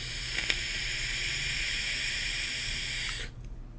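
A long drag on an Eleaf iStick temperature-control mod firing a 0.5 ohm titanium coil in a Mellow V2 tank, set to 540 degrees: a steady hiss of the coil vaping and air being drawn through the tank. It lasts about three and a half seconds and stops suddenly.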